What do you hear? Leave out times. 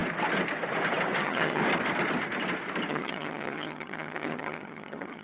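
A group of horses galloping on a dirt street, a dense drumming of many hoofbeats that fades steadily as the riders move away.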